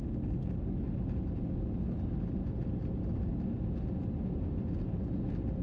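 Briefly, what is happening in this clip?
Steady cabin noise of an Airbus A220 climbing after take-off, heard from a window seat beside the engine: its Pratt & Whitney PW1500G geared turbofans running with a deep, even rumble of engine and airflow, and faint steady tones above it.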